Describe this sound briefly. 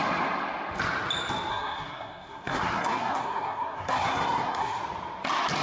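Racquetball rally.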